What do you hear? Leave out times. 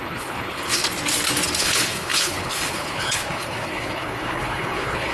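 Level-crossing barrier drives humming steadily as the booms rise.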